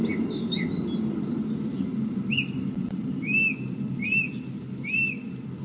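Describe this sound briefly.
Small garden birds chirping in short, high notes.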